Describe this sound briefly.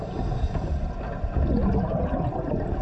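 Water sloshing and gurgling in a continuous, uneven wash.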